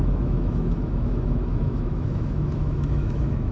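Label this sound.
car interior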